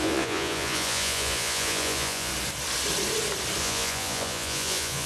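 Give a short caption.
Chicken and onion pieces frying in a bubbling dark sauce in a wok.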